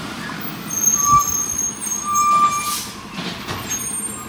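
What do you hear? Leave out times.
Peterbilt 320 garbage truck with an Amrep automated side-loader body working on its route: its engine runs steadily and revs up and down several times, as it does when driving the loader's hydraulics.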